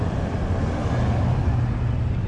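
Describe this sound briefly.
Road traffic: a car driving past close by, over a steady low hum of engines.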